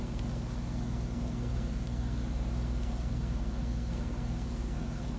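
A KitchenAid stand mixer's motor running with a steady low hum as its paddle attachment turns through a stiff, slightly sticky bread dough.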